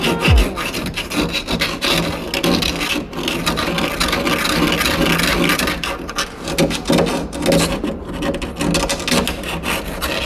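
Fine rat-tail file rasping in short, irregular strokes around the edge of a small hole in a steel car sill panel, deburring and opening it out to a snug fit for a rubber grommet.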